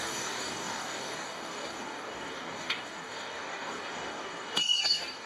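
Heavy-duty wrecker's diesel engine running steadily, with a small tap about three seconds in and a sharp metal clank that rings briefly about five seconds in.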